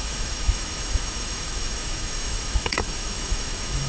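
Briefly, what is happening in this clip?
Computer mouse button clicks.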